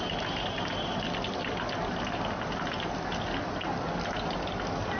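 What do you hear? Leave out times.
Pieces of food deep-frying in a wok of hot oil: a steady sizzle crackling with many small sharp pops.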